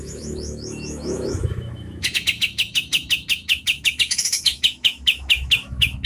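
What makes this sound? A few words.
bulbul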